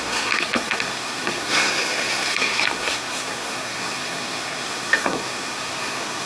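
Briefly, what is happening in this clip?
Handling noise from a stainless steel wristwatch.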